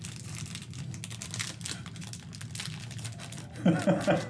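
A stack of freshly unwrapped cardboard trading cards being shuffled and flicked through by hand, a run of quick papery clicks and rustling.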